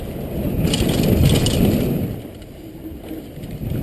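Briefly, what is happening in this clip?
Downhill mountain bike rolling fast over a dry, dusty, rocky trail.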